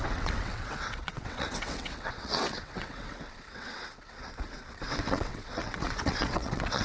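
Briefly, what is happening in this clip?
Orbea Rallon enduro mountain bike descending a rough dirt-and-rock trail at speed: wind rushing over a helmet-mounted action camera's mic, tyres rumbling over the ground, and frequent knocks and rattles from chain and frame over the bumps.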